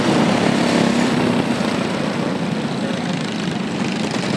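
Go-kart engines running on the racetrack, a steady buzz that grows slightly quieter after about a second and a half.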